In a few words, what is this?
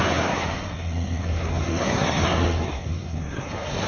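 sea waves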